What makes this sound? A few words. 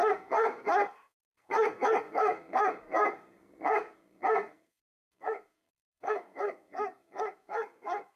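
dog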